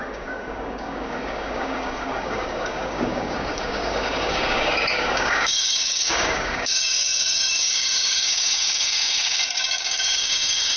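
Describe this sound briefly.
Pedal-powered, belt-driven cutting disc grinding into metal: a loud, steady, high-pitched screech as the workpiece is pressed against the spinning disc, throwing sparks.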